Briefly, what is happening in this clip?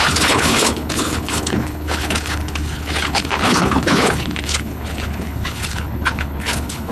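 Clunks, knocks and scrapes of a stand-up jet ski's hull being slid off a van rack, down an aluminium ramp and onto a beach dolly, with a few heavier thumps. A low steady hum runs under the first two-thirds.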